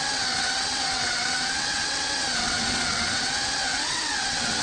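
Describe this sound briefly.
FPV drone's brushless motors whining steadily.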